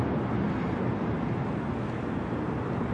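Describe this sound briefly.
Steady low rumble of a large bulk carrier's engines and machinery as the ship passes close by.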